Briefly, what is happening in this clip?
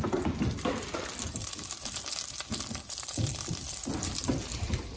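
Butter melting in hot oil in a soup pot, with a faint sizzling crackle, and a few knocks from handling at the stove.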